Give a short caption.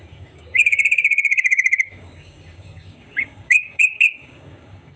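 Yellow-vented bulbul (trucuk) calling.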